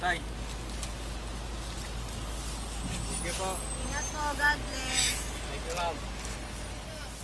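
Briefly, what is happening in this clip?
Steady low rumble of idling traffic engines, including a bus alongside, heard through an open car window.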